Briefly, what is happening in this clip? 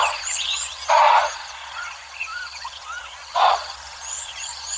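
Wild birds chirping and calling in a busy chorus.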